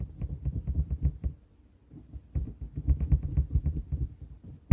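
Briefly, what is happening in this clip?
A small furry pet chewing food right next to the microphone: two runs of rapid crunching clicks.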